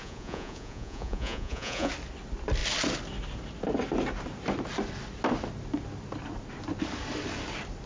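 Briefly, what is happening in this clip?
Cardboard shoebox and shoes being handled: rustling with a few sharp knocks.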